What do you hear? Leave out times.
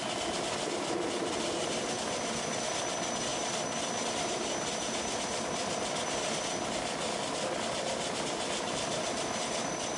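Bridgeport milling machine running steadily, its spindle turning a center drill into the head of a frozen rifle action screw. A thin high whine comes and goes over the steady machine noise.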